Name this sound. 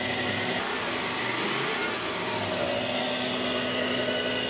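car engine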